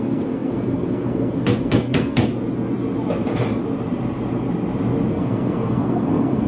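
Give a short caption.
A metal spoon clanking against a large aluminium pot of chickpea curry as it is stirred, in scattered clusters of sharp knocks, over a steady low rumble.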